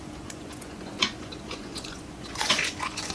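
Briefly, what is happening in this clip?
Close-up eating of crispy deep-fried chicken neck.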